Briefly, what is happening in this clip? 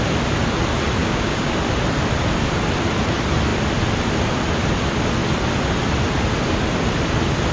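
Water spilling over a low concrete mill dam: a steady, unbroken rush of white water.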